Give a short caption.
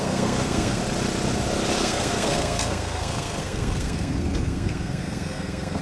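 Trail motorcycle engine running at fairly low, steady revs that rise and fall a little, with wind and rumble noise over it.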